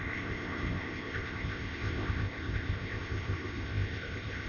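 Small single-cylinder four-stroke dual-sport motorcycle engine running steadily as the bike rides along.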